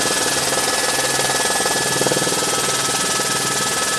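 Steady aircraft engine and rotor noise heard from inside the cabin through the intercom: a low hum with a fast, even pulsing and a faint high whine.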